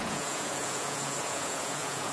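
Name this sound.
aircraft engine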